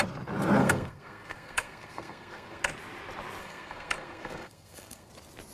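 Handling noise of a plastic bucket and bags being lifted out of a pickup truck bed: a rustling scrape for about the first second, then a few light clicks and knocks over faint outdoor background.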